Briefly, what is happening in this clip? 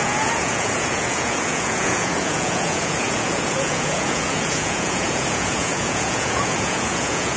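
Heavy rain falling steadily on garden foliage and a gravel path: a dense, even hiss.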